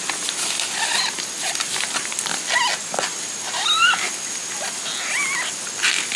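Newborn kittens mewing faintly: several short, high, squeaky cries that rise and fall. A single sharp click comes a little before halfway.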